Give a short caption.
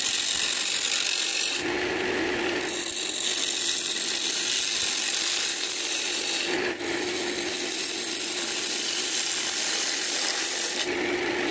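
Wood lathe running with a turning tool cutting a spinning cherry-branch blank: a continuous scraping hiss.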